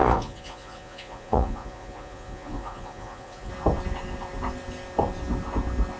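Cold butter being grated on a metal box grater that stands on a wooden cutting board: two loud scraping strokes at the start, then a few softer knocks of the grater on the board every second or two, over a steady faint hum.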